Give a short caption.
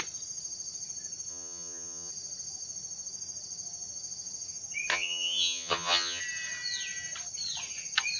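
Wild birds calling in short, repeated chirpy phrases over a steady, unbroken high-pitched insect drone.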